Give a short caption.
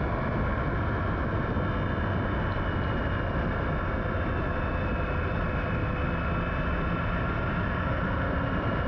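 Triumph Speed Triple 1050's three-cylinder engine running steadily at road speed under a heavy rush of wind and road noise.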